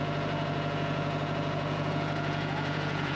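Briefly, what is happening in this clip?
Massey Ferguson 265's three-cylinder Perkins diesel engine idling steadily, warmed up after about ten minutes of running.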